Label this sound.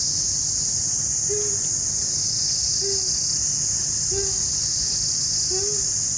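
insects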